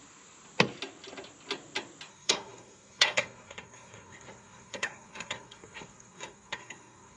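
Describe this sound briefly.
Irregular metallic clicks, taps and knocks from hand tools and bracket parts as a small solar panel mount is assembled and fitted.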